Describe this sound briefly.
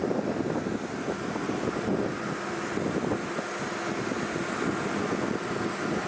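Steady machinery noise on a container ship's deck.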